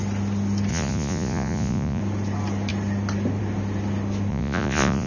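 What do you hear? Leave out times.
Shawarma stall ambience: a steady low electrical hum under a noisy background of voices, with a few sharp metal clinks of utensils or the fry basket.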